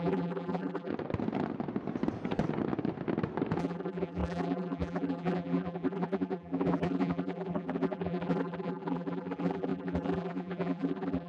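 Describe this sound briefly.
Aerial fireworks shells bursting in a dense, continuous barrage, booms overlapping one another with crackling between them and no pauses.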